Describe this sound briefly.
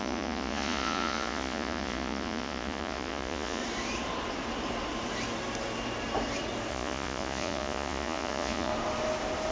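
Meitetsu 3500 series electric train pulling away from a station platform. Its motors whine in tones that climb slowly in pitch as it picks up speed, over a steady rumble of running gear and faint wheel clicks on the rails.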